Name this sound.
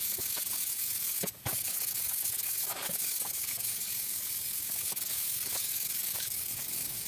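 spray can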